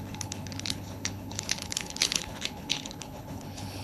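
Foil wrapper of a Pokémon booster pack crinkling and tearing in short, irregular crackles as it is worked open by hand, without scissors.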